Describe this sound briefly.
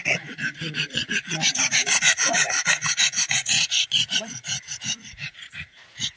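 A dog at play on a rug makes a rapid run of rasping, rubbing sounds.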